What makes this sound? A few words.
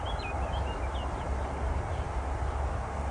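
jet engine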